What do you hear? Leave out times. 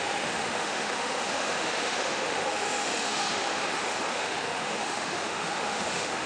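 Steady jet-engine noise of airliners idling on an airport: an even rush with a faint, held whine.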